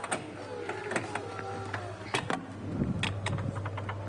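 Door mechanism clicking and a door being pulled open: a sharp click shortly after the start, two more close together a little past halfway, then a low rumble as the door moves, over a steady low hum.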